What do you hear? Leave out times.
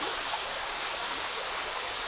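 A creek running steadily, a constant rushing wash of water.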